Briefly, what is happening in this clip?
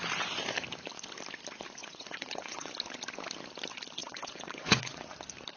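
A thin stream of water pouring and splashing into a shallow muddy channel from the small pipe spout of a miniature model water pump.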